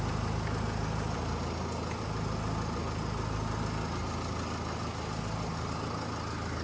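Pickup truck engine idling steadily while the front wheels are steered.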